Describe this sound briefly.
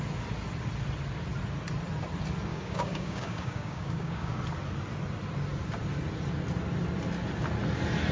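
Steady low rumble of passing street traffic, swelling louder at times.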